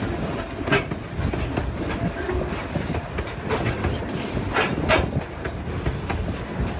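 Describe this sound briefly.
Freight wagons of a coal train rolling past close by: a steady low rumble of wheels on rail, broken by irregular sharp knocks and clacks as the wheels cross rail joints.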